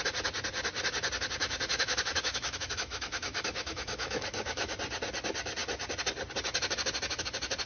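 180-grit sandpaper rubbed by hand over a styrene plastic model part in quick, even back-and-forth strokes, pausing briefly twice, smoothing the rough spots left by grinding.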